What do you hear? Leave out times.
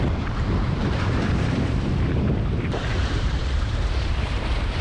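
Steady wind rumble on the microphone over surf washing against jetty rocks.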